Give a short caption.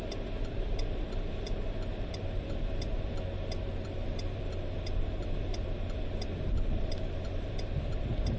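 Car driving at motorway speed, heard from inside the cabin: a steady low rumble of tyre and engine noise.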